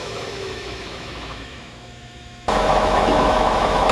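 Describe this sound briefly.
Milling machine running.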